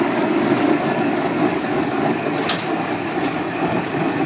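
Sawdust biomass burner firing a flame jet: a loud, steady rushing noise of the burning blast and its air blower, with a few sharp crackles.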